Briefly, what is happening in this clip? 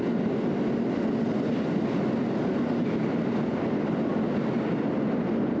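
Keikyu 1500-series electric train pulling out of an underground station: its traction motors whine, rising in pitch as it accelerates, over the steady rumble of the cars rolling past.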